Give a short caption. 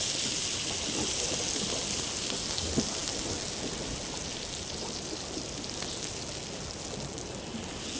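Hot butter sauce sizzling on freshly sliced steak: a steady, crackling hiss that slowly dies away.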